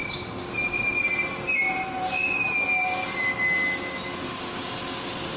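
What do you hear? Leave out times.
Keihan 2200-series electric commuter train braking into a station and coming to a stop, its brakes squealing in high drawn-out tones.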